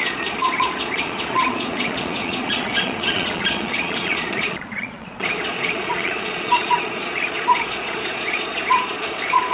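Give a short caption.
Tropical forest ambience: a steady high insect buzz under repeated short bird calls, including mellow whistled notes in twos and threes and quick chirps from background forest birds such as the collared owlet.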